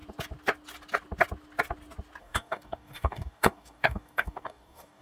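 Chef's knife dicing onion on a wooden cutting board: quick, irregular taps of the blade on the board, several a second, thinning out near the end. A faint steady hum runs underneath.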